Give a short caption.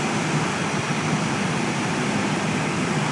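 Light aircraft engine and rushing airflow running steadily, heard inside the cockpit.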